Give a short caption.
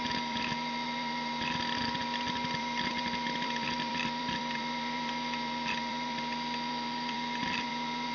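Hitachi DK522C-10 hard drive spinning with a steady whine while its heads seek in rapid, irregular clicks and chatter as it reads data during a Windows 95 boot.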